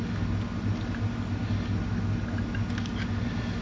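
Steady low hum, with a few faint light clicks of a flathead screwdriver working against a motorcycle's front brake caliper as it pushes the piston back.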